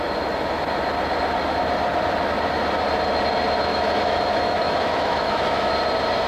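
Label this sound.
diesel locomotive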